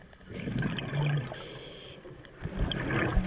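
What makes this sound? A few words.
water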